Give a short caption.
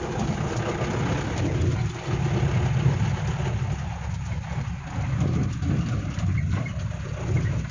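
Mahindra Major jeep's four-cylinder diesel engine running steadily under way, with road and wind noise heard from inside the cabin.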